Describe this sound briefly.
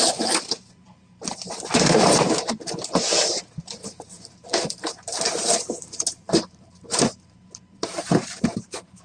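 Cardboard shipping case slit open with a knife, its taped flaps torn and pulled back: a run of rasping tears and scrapes with sharp clicks.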